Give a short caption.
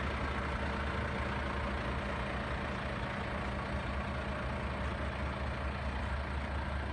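A heavy vehicle's engine running steadily.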